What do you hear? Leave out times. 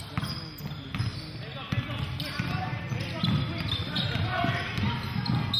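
Basketball game on a hardwood gym floor: a basketball bouncing on the boards under indistinct players' and spectators' voices, echoing in a large hall.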